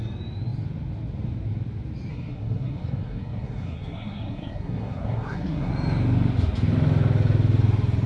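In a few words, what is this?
traffic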